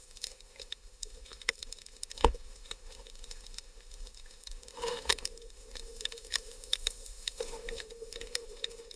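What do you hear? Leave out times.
Underwater sound heard through an action camera's waterproof housing: muffled water sloshing and bubbling with scattered sharp clicks and pops, over a steady low hum. A few louder splashy surges come along the way.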